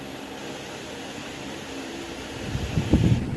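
Steady mechanical hum like a running fan. About three seconds in comes a short burst of loud low rumbling and knocks.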